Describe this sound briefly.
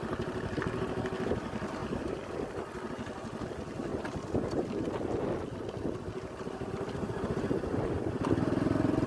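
A vehicle engine running steadily while riding, with wind rushing over the microphone.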